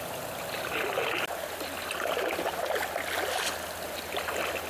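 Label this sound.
canoe paddle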